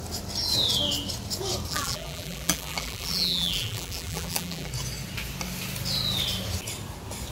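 A bird gives a short call falling in pitch about every two to three seconds, over a steady low hum. Faint clicks of a wire whisk against a glass bowl come and go, with one sharper tap a little past the middle.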